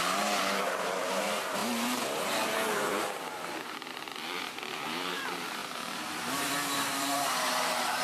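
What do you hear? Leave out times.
Small mini dirt bike engines revving on a trail, their pitch rising and falling as the throttle opens and closes.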